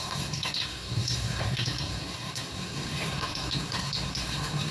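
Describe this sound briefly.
Fenugreek seeds and black peppercorns frying in oil in an aluminium pressure cooker, giving a light sizzle with scattered small crackles and pops.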